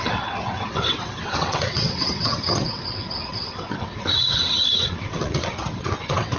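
Lenovo B490 laptop keyboard keys clicking irregularly as a password is typed. About one and a half seconds in there is a quick run of high chirps, and around the middle a louder high-pitched screech lasting under a second.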